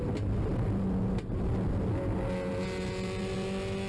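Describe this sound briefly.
Spec Miata race car's four-cylinder engine at high revs, heard from inside the stripped cabin.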